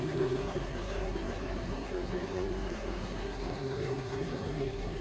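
International Harvester 1466's turbocharged six-cylinder diesel idling steadily soon after a cold start in sub-freezing weather, with a steady whine over the idle.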